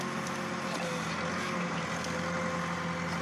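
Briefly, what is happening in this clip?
Engine of a pontoon-mounted grapple crane running steadily while it lifts sunken timber from the lake.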